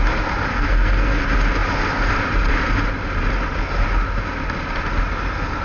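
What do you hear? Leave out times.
Yamaha TDM850 parallel-twin engine running on the move, under heavy wind rumble on the GoPro's microphone.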